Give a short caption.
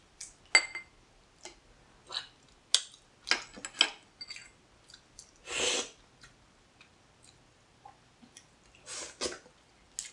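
A person eating blue crab close to the microphone: wet smacks, sucks and chewing at the crab meat, with sharp clicks of shell and a metal spoon at irregular moments.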